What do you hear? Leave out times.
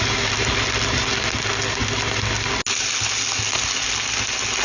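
Onion, tomato, garlic, cinnamon sticks and dried guajillo, ancho and pasilla chiles sizzling and crackling as they fry in oil in a pan.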